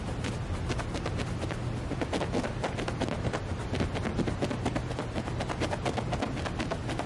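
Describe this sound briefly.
Fingernails scratching and tapping on a Squishmallow plush's soft fabric and knit scarf.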